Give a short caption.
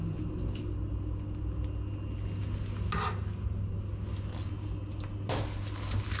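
Kitchen handling sounds over a steady low hum.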